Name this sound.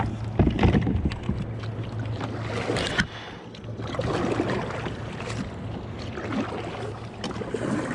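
kayak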